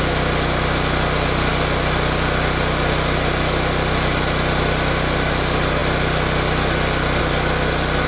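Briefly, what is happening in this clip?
Black Max 7000-watt portable generator's gasoline engine running steadily at constant speed, an even, unchanging hum.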